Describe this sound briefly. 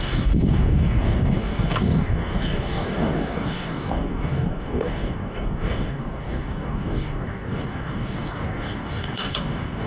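Small birds chirping again and again in short high notes over a steady low rumble of outdoor air.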